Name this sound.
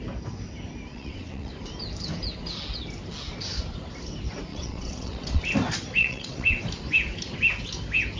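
bird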